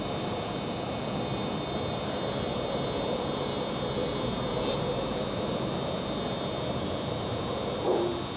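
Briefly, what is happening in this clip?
Permanent-makeup tattoo pen machine running steadily with a high buzz and hum while it draws hair strokes.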